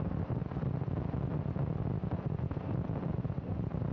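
Wind buffeting the microphone: a steady low rumble, with fainter noise over it.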